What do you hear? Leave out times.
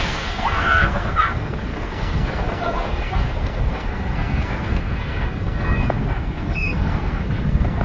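Wind rushing over the microphone and the steady hiss of skis sliding over snow during a downhill ski run, with faint calls from other skiers now and then.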